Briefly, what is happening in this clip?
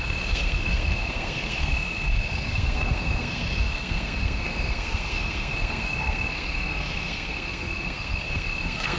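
An insect sings one steady high note over low wind rumble.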